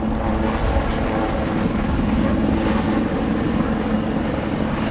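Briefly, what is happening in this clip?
AW159 Wildcat helicopter flying past: a steady beat of rotor blades under a turbine whine.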